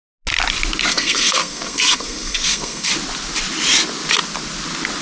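Soft, irregular rustling and light crackling of footsteps through grass and undergrowth, beginning after a brief silence, with one sharper snap about three and a half seconds in.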